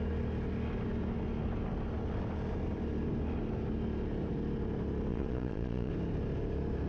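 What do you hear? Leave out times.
Off-road vehicle's engine running at steady revs while driving, with a low, even drone and no rise or fall in pitch.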